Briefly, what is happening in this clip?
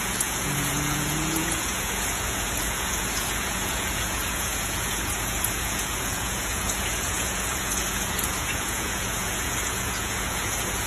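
Thunderstorm rain falling steadily on a wet concrete driveway and street: an even, unbroken hiss of drops.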